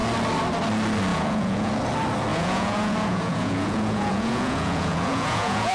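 Several demolition-derby cars' engines revving hard together, their pitch rising and falling as the cars push and ram each other, with a higher whine sliding down near the end.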